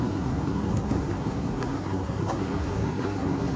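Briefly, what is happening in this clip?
Steady low rumble with a constant hum, and a few faint clicks.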